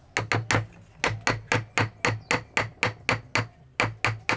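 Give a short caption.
Hammer tapping a hand-cut hardwood timber joint to drive its pieces together: a few light knocks.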